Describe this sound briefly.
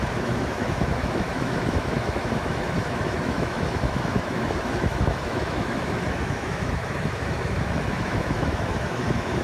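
Emmepi refrigerator's condenser fans running: a steady rush of air from the fan blades over a steady low hum.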